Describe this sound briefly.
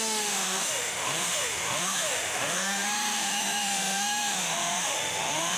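Chainsaw running at a steady pitch.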